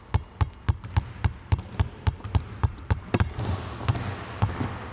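Basketball dribbled on a hardwood court: sharp bounces in a steady rhythm of about three to four a second, turning sparser and irregular after about three and a half seconds, over a low steady hum.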